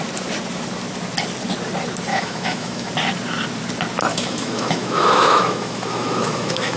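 Small dog gnawing a rolled rawhide chew stick: faint, scattered clicks and crunches of teeth on the hide. About five seconds in comes a short, louder breathy rush, which is the loudest sound here.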